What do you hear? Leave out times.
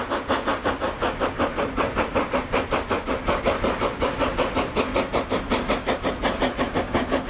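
Steam locomotive pulling away, its exhaust chuffing in an even rhythm that quickens as the train gathers speed, heard from the carriages behind.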